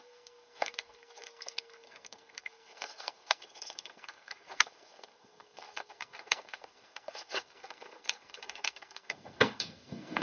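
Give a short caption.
Hands working a plastic-cased APC CS-500 UPS and its power cords into a shelf cubby: irregular clicks, knocks and light clatter of plastic, with rustling cords in between. A faint steady hum runs underneath.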